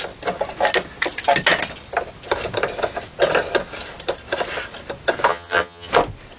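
Hands fitting and screwing a plastic blanking plug into an echo-sounder transducer's through-hull housing, with plastic parts and rags rubbing and clicking irregularly. One sharp click a little over five and a half seconds in is the loudest.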